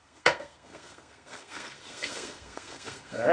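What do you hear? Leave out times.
A 1/2-13 bottoming tap being worked back out of a freshly threaded hole in a steam-engine cylinder casting, giving a run of small clicks and scrapes.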